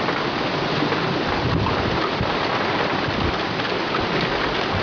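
Heavy rain falling steadily, with many sharp drops hitting close surfaces.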